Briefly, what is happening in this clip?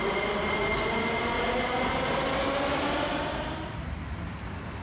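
Metro train pulling out of an underground station. Its motor whine rises steadily in pitch as it speeds up over the running rumble.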